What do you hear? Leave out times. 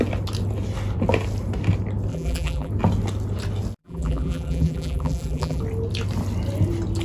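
People eating rice and curry by hand, heard as close-miked chewing with scattered small clicks over a steady low hum.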